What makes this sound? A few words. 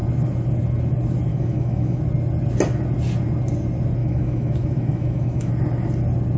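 lock pins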